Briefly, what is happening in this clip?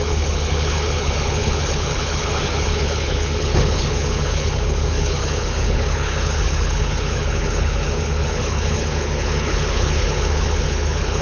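Offshore pedestal crane's engine and hydraulic power unit running steadily, a constant heavy low drone with a hum.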